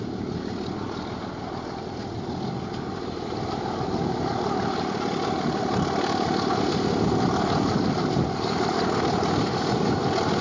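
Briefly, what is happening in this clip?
Wind buffeting the microphone.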